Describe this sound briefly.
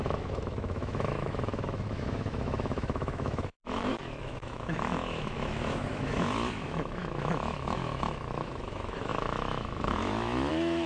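Off-road vehicle engine being ridden hard, revving up and down so that its pitch rises and falls again and again.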